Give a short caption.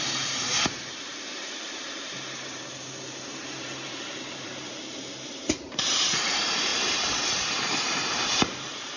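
Plasma cutter arc on a CNC cutting table, hissing steadily as it cuts metal plate.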